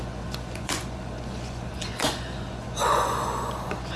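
Tarot cards handled at a stone counter: two sharp clicks a little over a second apart, the second louder, then a rustle about a second long starting about three seconds in, over a steady low hum.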